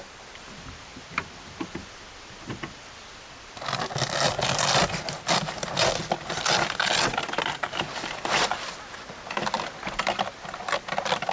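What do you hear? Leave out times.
Camping gear being handled by hand: a few light clicks.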